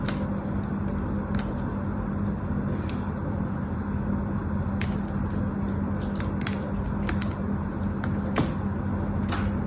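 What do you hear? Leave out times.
Small blade shaving thin slivers off a dry bar of soap.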